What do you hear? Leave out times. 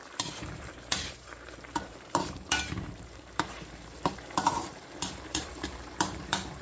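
A plastic slotted spatula stirring vegetables and fish in a metal frying pan.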